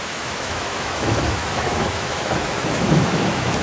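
Rain falling steadily, with a low rumble of thunder starting about a second in and rolling on for a couple of seconds.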